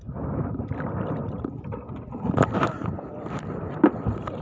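Shallow seawater sloshing and splashing as someone wades and works with their hands in it, with several sharp splashes between about two and a half and four seconds in.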